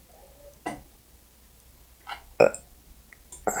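Mostly near silence in a small room, broken by a single faint click about a second in and a brief hesitant 'uh' near the end.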